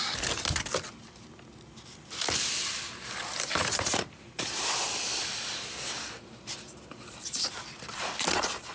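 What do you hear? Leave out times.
Plastic mailer bag crinkling and rustling as a cardboard box is handled and pulled out of it, with several sharp knocks from the box along the way.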